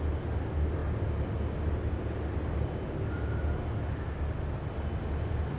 Atmosphere mid tunnel under Southwark Bridge, Queen Street Place, London, UK - Midtunnel under Southwark Bridge, atmosphere, 2 joggers
Utterly constant sonic atmosphere of the foot tunnel under Southwark Bridge. There are some nice historic pictures of the bridge and the area in tiles on the walls. The distant bleeps are from the City of London waste site nearby. Two lunchtime joggers and a woman with a dog pass during the recording.
England, United Kingdom